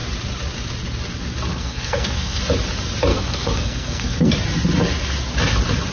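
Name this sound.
frying rice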